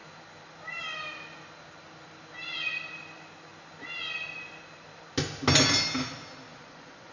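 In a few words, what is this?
cat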